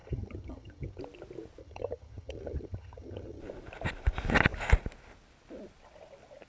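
Muffled underwater sound of a swimmer moving close to a GoPro in its waterproof housing: gurgling water and bubbles, with a louder burst of water noise about three and a half to four and a half seconds in, then quieter.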